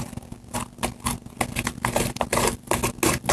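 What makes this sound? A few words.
slime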